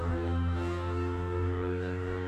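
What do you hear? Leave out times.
Yamaha MT-03 parallel-twin engine through an SC-Project aftermarket full exhaust, pulling steadily at highway speed.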